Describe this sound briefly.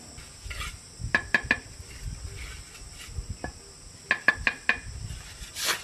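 Scattered clinks, taps and scrapes of hard objects being handled.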